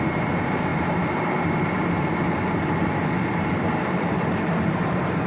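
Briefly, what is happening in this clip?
Vögele Super 1800-2 crawler asphalt paver's diesel engine running steadily.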